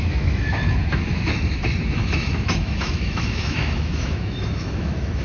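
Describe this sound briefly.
Covered hopper cars of a freight train rolling past, a steady rumble with steel wheels clacking over rail joints and a couple of brief wheel squeals.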